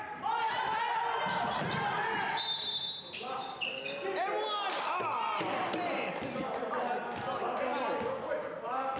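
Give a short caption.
A basketball bouncing on a hardwood gym floor amid indistinct chatter and shouts from spectators and players, echoing in a large hall.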